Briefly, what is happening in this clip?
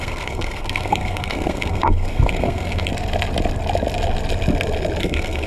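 Underwater ambience picked up by a camera in its housing: water noise over a steady low pulsing throb.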